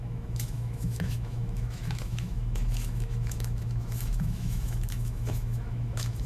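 Trading cards and plastic card sleeves being handled and shuffled by hand: light rustles and scattered clicks, a sharper click about half a second in, and denser rustling near the end, over a steady low hum.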